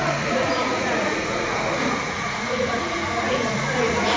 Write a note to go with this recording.
ambient cafe noise, many indistinct conversations, occasional sound of coffee machine and crockery, heavy rain outside. H2n recorder.